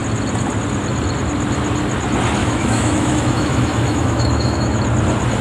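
Steady low rumble of road traffic on a bridge, swelling slightly partway through, under a fast, high, pulsing insect trill.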